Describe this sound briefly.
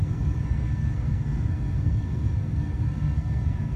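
Boeing 737-800 jet engines heard from inside the cabin with the aircraft airborne after takeoff: a steady, loud low rumble with faint, steady whine tones above it.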